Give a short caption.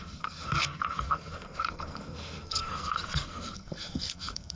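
Close rustling of clothing and gear with many sharp clicks and scrapes as a hunter shifts his hands on the tree trunk and his rifle.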